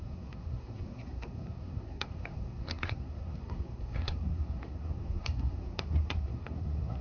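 Light, irregular clicks and ticks of small metal and plastic parts of a disassembled floppy drive mechanism being handled and picked at, over a faint low hum.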